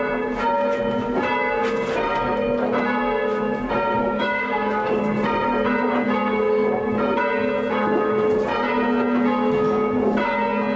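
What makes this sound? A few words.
church bell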